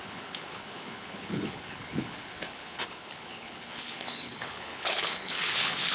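Cloth rustling and rubbing from about five seconds in, as oil is wiped onto a black walnut tool handle, after a few faint handling clicks. High whistled bird notes sound in the background.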